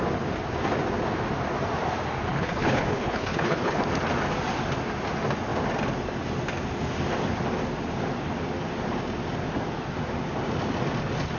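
Steady road and engine noise inside a moving minibus, an even rumble with no let-up.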